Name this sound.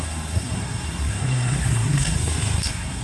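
traffic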